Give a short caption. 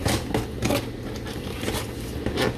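Cardboard box being opened by hand: irregular tearing, scraping and crinkling of the cardboard flaps and packaging, with sharp knocks and taps along the way.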